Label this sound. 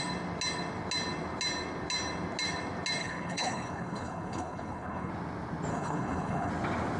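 crossing bell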